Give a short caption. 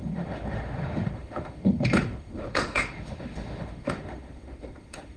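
Scattered light clicks and knocks as a Yamaha RD250 cylinder barrel is handled and worked down over its piston and rings.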